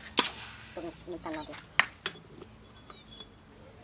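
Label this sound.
hammer on anvil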